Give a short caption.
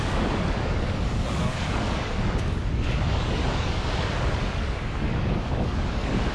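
Wind buffeting the microphone in a steady low rumble, over waves breaking and washing up a pebble beach.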